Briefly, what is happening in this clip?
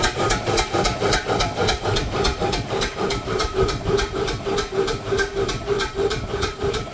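Restored vertical steam engine running on compressed air.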